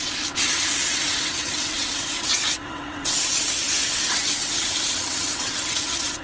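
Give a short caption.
Sandpaper hissing against a turned pine vase spinning on a wood lathe, hand-sanding the workpiece, with several brief breaks when the paper is lifted off. Under it runs the steady hum of the lathe.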